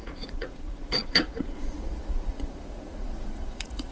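A few small, sharp metallic clicks and ticks from a stainless steel rebuildable tank atomiser (HAAR RTA) being turned between the fingers as its juice-flow control is set, with two clicks close together just over a second in.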